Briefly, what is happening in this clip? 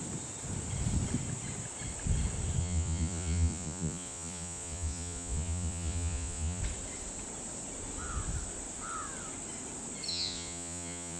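Outdoor tropical ambience.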